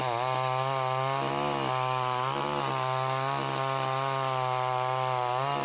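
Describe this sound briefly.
Two-stroke chainsaw cutting through a palm trunk under load, its engine note wavering in pitch as the chain bites.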